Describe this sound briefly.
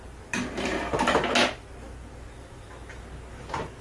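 Plastic parts knocking and scraping as a 3D-printed hive entrance piece is pushed into place on the hive body.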